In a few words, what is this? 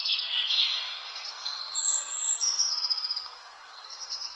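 bird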